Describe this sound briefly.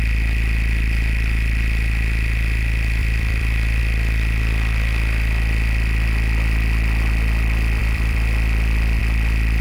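Motor of a flying aircraft running steadily at a constant pitch, heavy in the low end.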